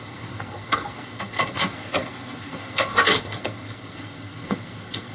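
1950s 45 rpm record player's automatic changer cycling: a string of mechanical clicks and clunks as a record drops from the spindle onto the turntable and the tonearm moves into place, over a faint steady hum.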